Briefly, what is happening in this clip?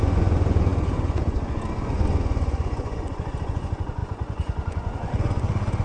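Royal Enfield Himalayan's single-cylinder engine running steadily while riding along a country lane.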